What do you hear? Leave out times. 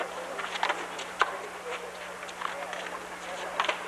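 A three-wall handball rally.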